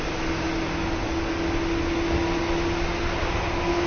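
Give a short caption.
Seibu 2000 series electric train running, heard from inside the car. The traction motors whine in several tones that climb slowly in pitch and grow gradually louder as the train picks up speed, over a steady running rumble.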